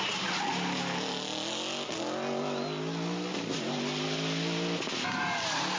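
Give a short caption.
Subaru Impreza rally cars' turbocharged flat-four engines revving hard on full throttle, the pitch climbing and dropping back again and again through gear changes, as several cars pass in turn. Some tyre squeal is mixed in.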